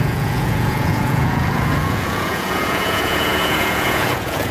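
Motorcycle engine running steadily at low speed, its pitch rising slightly partway through as it picks up a little speed.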